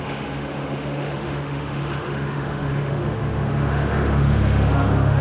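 Steady sound of helicopters overhead, joined by a motorcycle engine that grows louder as the bike rides up the road past the listener, loudest between three and a half and four and a half seconds in.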